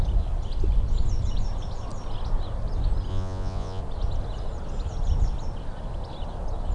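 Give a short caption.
Wind buffeting a Rode NTG2 shotgun microphone fitted with a foam cover and furry dead-cat windshield: a low, uneven rumble that is strongest in the first moment and comes and goes with the gusts.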